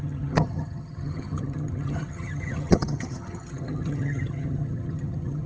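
Evinrude outboard motor idling steadily, a low even hum, with two sharp knocks: one about half a second in and one about three seconds in.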